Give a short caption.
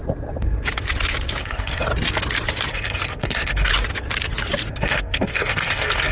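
Sharp taps and knocks of small objects set down on a wooden tabletop.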